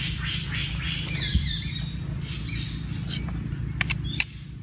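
Dry leaf litter rustling and a few sharp handling clicks while a wild mushroom is cut out with a knife and gathered, over a steady low rumble that drops away near the end. Birds chirp briefly in the background.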